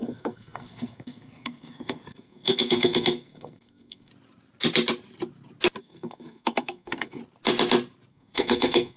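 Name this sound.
mallet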